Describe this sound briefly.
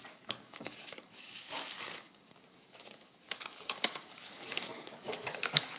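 Kraft paper rustling and crinkling as folded accordion sections are handled and creased by hand, with irregular small clicks and taps.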